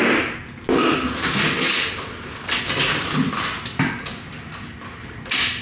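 Irregular metallic clanks and knocks from a Rabaconda portable tire changer as its lever-driven bead breaker is pushed down and repositioned around a motorcycle tire, breaking the bead. About half a dozen sharp knocks come at uneven intervals, with quieter gaps between.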